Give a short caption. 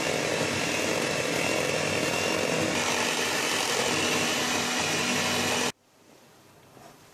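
AEG electric hand mixer running steadily at speed, its beaters whipping mascarpone cream in a stainless steel bowl.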